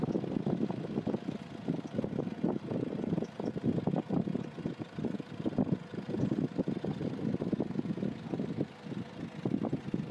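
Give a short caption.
Forklift engine running at idle and low revs, uneven and rattly, with frequent irregular knocks and clanks over it.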